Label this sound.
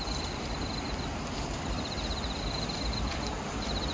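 insect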